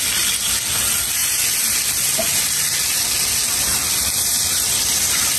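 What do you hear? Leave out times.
Skewered squid and sausages sizzling on a hot flat-top griddle: a steady frying hiss.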